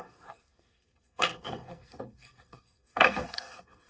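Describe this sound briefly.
Table saw being adjusted by hand with the motor off, its blade lowered and its fence shifted: scattered light knocks and rubbing of metal and wood.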